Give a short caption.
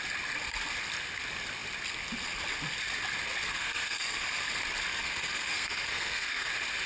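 Shallow river rapids rushing around an inflatable kayak, the water noise growing steadily louder as the boat moves into whitewater.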